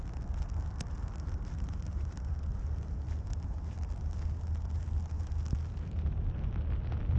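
Rain falling on an open umbrella held close, with sharp drop ticks now and then. Under it runs a steady low rumble of wind on the microphone that grows louder near the end.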